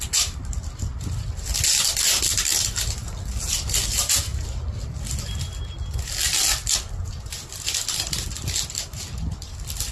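Irregular scraping and rustling strokes, a few clustered together, over a steady low rumble.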